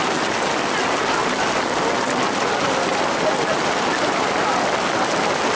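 Hail and rain pelting down on open ground, a dense, steady pattering of many small hits with no let-up.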